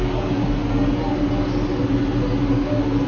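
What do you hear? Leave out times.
Farm sprayer's engine running steadily with an even drone and a constant hum, heard from inside the cab.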